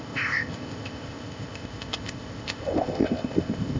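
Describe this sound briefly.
Grey squirrels foraging in leaf litter: scattered light clicks and rustles as they handle and crack nuts.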